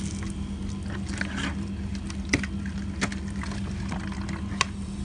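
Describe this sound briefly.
Water being scooped and sloshed in a container, with a few sharp clicks and knocks, over a steady low machine hum.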